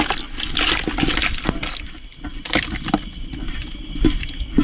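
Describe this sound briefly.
Chicken stew being poured from a large aluminium cooking pot into a metal hot pot.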